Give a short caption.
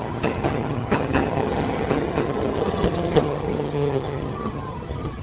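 Hiroshima Electric Railway 'Green Liner' articulated tram passing close by on street track, its wheels rumbling and clicking over the rails.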